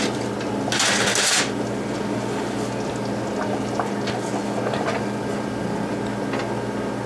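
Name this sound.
aluminium foil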